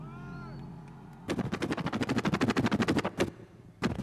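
Turntable scratching: a pitched sample is dragged back and forth in slow arcing scratches, then about one and a half seconds in it is chopped into a rapid, even stutter of sharp cuts that breaks off shortly before the end.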